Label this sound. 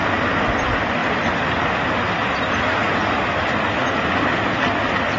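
ambient noise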